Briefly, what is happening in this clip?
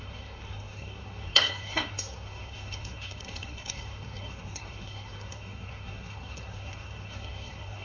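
Kitchen utensils clinking and knocking against a pan and dishes in a few short, separate strikes.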